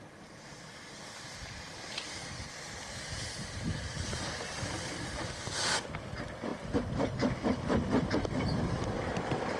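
Narrow-gauge steam locomotive hauling a coach, growing louder as it approaches and passes close by. It gives a short hiss about five and a half seconds in, then rhythmic exhaust beats of about four a second, and a low rising drone near the end as it goes by.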